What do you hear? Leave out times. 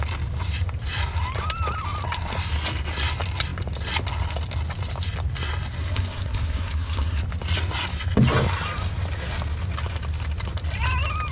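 Mother cat licking and chewing as she cleans a newborn kitten, heard as faint wet clicks, while the kitten gives thin, high mews.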